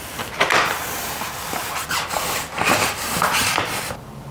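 Sheet of Avery Dennison gloss vinyl wrap and its paper backing liner rustling and crinkling as it is handled and peeled. There are a few sharp crackles, about a second in and again around three seconds in.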